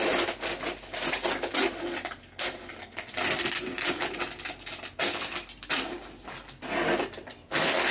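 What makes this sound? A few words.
plastic bags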